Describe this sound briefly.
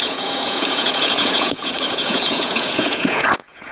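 Water heard by a camera at and just below the surface while a snorkeler swims: sloshing and bubbling, with many scattered clicks.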